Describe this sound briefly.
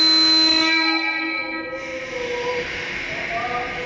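JR 185 series electric train sounding its loud horn in one long, steady, many-toned blast as a departure warning.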